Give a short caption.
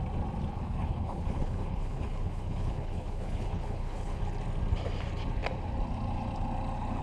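Boat outboard motor running steadily while trolling, a continuous low rumble with the hull moving through the water.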